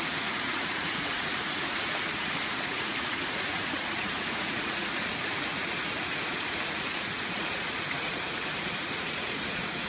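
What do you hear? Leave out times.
Water spilling through a wooden canal lock gate and splashing into the stone lock chamber.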